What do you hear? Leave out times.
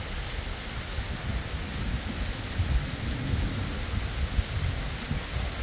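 Rain falling steadily on the road.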